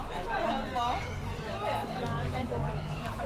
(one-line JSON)
{"title": "Herrfurthstr., Schillerkiez, Berlin - in front of a food store", "date": "2016-05-22 14:20:00", "description": "Berlin, Herrfurthstr., in front of a food store, warm spring day, many people stop here for a sandwich and a drink, many are passing-by from or to Tempelhof park.\n(Sony PCM D50)", "latitude": "52.48", "longitude": "13.42", "altitude": "61", "timezone": "Europe/Berlin"}